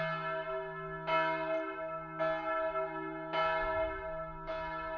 troisvierges, church, bells
The church bells of Troisvierges. Here a recording of the 6pm bell play.
Troisvierges, Kirche, Glocken
Die Kirchenglocken von Troisvierges. Hier das Glockenspiel von 6 Uhr abends.
Troisvierges, église, cloches
Les cloches de l’église de Troisvierges. Voici l’enregistrement du carillon de 18h00.
Projekt - Klangraum Our - topographic field recordings, sound objects and social ambiences